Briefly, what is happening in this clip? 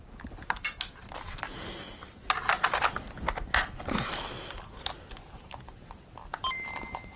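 Small clicks and rustling from hands handling and working at a small red object.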